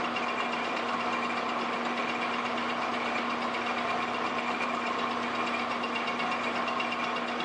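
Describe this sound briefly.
Metal lathe running at a steady speed with a workpiece spinning in the chuck: a constant low hum under an even whirr that does not change.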